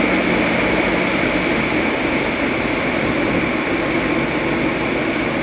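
Toyota race truck driving at speed, heard through an action cam mounted on it: a steady, loud mix of engine, tyre and wind noise.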